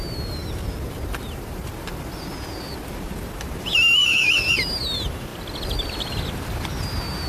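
Snowy owl chicks begging at the nest: one loud, wavering, high squealing call about three and a half seconds in, followed by a faint chitter. Faint thin downward whistles come and go over a low steady hiss.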